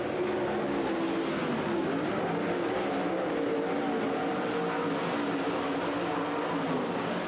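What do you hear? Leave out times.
A pack of dirt late model race cars running V8 engines at racing speed around a dirt oval. Several engines sound at once, loud and continuous, their pitch rising and falling as the cars lap past.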